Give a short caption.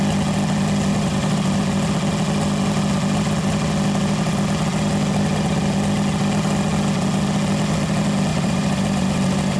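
1976 Mercury inline-six two-stroke outboard idling steadily.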